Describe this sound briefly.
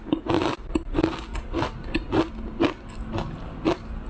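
Close-miked chewing of a crunchy bite of green-powder-coated food.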